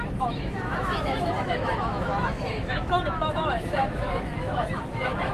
Houbi, Tainan - inside the Trains
Many students in the train, Sony ECM-MS907, Sony Hi-MD MZ-RH1